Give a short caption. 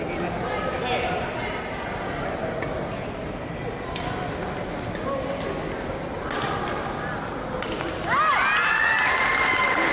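Badminton rally in a large hall: sharp racket-on-shuttlecock hits and sneakers squeaking on the court floor, over a steady murmur of voices.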